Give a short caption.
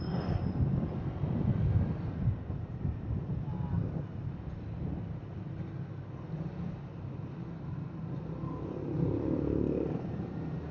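Motorcycle engine running with wind and road rumble while riding through slow city traffic.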